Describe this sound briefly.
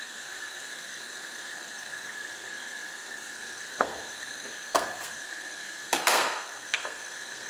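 Steady hiss from a pan heating on a gas hob.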